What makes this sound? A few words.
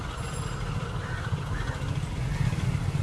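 vehicle engine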